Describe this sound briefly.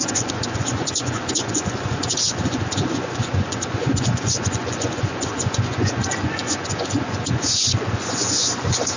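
Pen writing on paper: faint, quick scratching strokes in an irregular run as words are handwritten.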